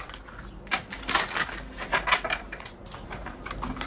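Tarot cards being shuffled and handled: quick runs of clicking and flicking, the densest about a second in and again past two seconds.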